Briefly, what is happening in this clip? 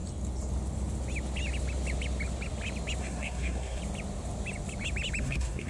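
Indian Runner ducklings, about a month old, peeping.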